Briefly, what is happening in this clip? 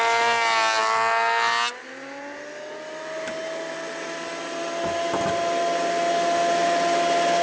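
Benchtop thickness planer cutting a wide board: the brushed motor's whine wavers in pitch under load.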